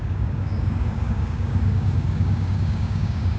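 Hard cider being poured from a glass bottle into a glass and foaming up, over a steady low rumble.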